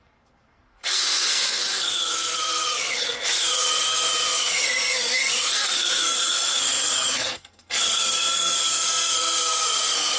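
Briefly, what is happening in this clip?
Milwaukee M18 dual-battery chainsaw running a .325 Frostbite chain through hardwood, its electric motor whine sagging in pitch as the chain bites and picking back up. The trigger is let off and squeezed again several times, leaving short breaks in the sound.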